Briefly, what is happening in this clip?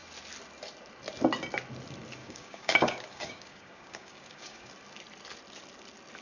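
Gloved hands tearing a cooked whole chicken apart: wet tearing and crackling of skin, meat and joints.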